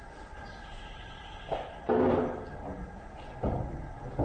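Steel bonnet of a Holden VH Commodore lowered and shut with one loud bang about two seconds in, followed by a few lighter knocks.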